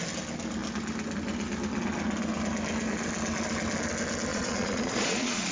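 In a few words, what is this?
car engine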